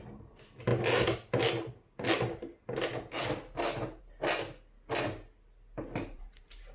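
M8 bolts being turned with a hand tool through a wall-mounting bracket into the back of a TV: a run of about ten short scraping strokes, one or two a second.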